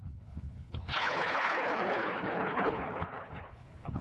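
High-power solid-fuel rocket motor igniting and lifting off: a loud rushing roar starts suddenly about a second in, holds for about two seconds, then fades as the rocket climbs away.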